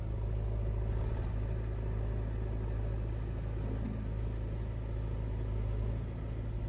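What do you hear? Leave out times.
Massey Ferguson tractor's diesel engine running steadily while it hauls and tips a trolley of sand.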